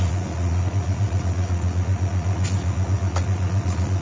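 A steady low machine hum with a quick, even throb, and a few faint soft knocks as pieces of jack fish are laid into a clay pot of curry.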